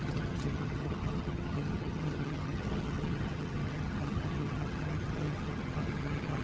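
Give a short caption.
Steady low road and engine rumble heard inside a car's cabin while driving at highway speed.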